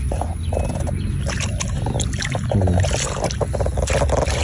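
Hands splashing and squelching in shallow muddy water among weeds while groping for fish, with irregular short sloshes and wet slaps.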